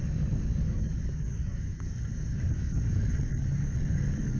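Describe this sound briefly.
Loud, steady low rumble on a fireground, heard through a helmet-mounted camera's microphone while hose streams are flowing onto a large fuel fire.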